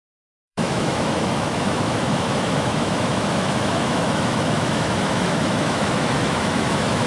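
Ocean surf breaking on a beach: a steady rush of whitewater that starts about half a second in.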